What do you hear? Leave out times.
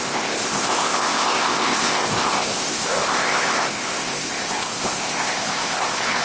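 Skis sliding over packed snow: a steady scraping hiss that swells and eases as the skis turn.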